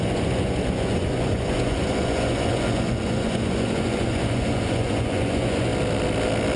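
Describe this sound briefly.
Paramotor engine and propeller running steadily in flight.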